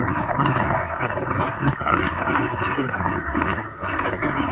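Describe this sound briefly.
Indian Railways passenger train running at speed, heard from beside the coaches: a steady, continuous noise of wheels running on the rails.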